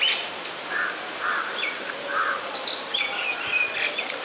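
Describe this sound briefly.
Several birds chirping and trilling, their quick calls overlapping without a break.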